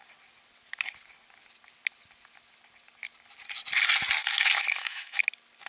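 Handling noise on a handheld camera: a few scattered clicks, then from about three and a half seconds in dense, irregular crackling and rubbing as the camera is gripped and turned round in the hand.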